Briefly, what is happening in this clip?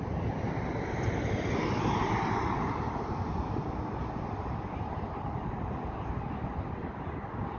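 Steady road-traffic rumble with wind noise on the microphone.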